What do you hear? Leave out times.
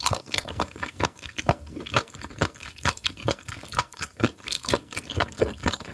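Close-miked chewing of raw spoon worm (gaebul): a dense run of crunchy, wet clicks and crackles from the firm flesh being bitten and chewed.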